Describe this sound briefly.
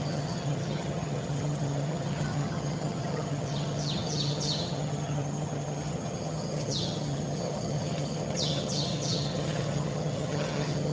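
Outdoor nature ambience: a steady high-pitched insect drone.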